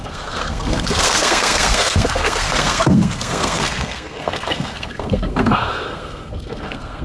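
Water splashing at the side of a boat as a canary rockfish thrashes at the surface, with a sharp knock about three seconds in.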